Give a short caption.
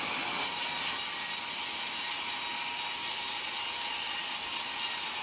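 Vertical band saw of a log-carriage sawmill cutting lengthwise through a teak log, a steady sawing noise of blade through wood over the running machine.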